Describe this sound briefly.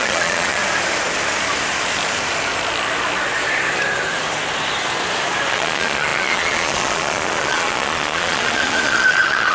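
Engines of several Sodi RT8 rental go-karts running around the circuit, their pitch rising and falling as they accelerate out of corners and pass by, with louder swells at a few close passes.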